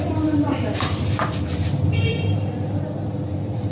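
Three light knocks of a spoon and dishes: one at the start, then two close together about a second in, over a faint steady hum.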